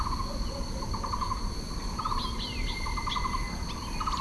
壽卡休憩亭, Daren Township, Taitung County - Bird and Traffic sound
Mountain road, Bird cry, Traffic sound
Binaural recordings, Sony PCM D100+ Soundman OKM II